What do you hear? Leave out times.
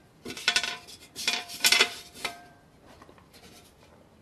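Steel scraping and clattering as a polished steel bascinet and its small overlay plate are handled.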